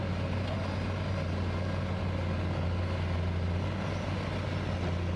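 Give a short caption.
Hino 500 concrete mixer truck's diesel engine running steadily at an even speed, a constant low hum with no change in pace.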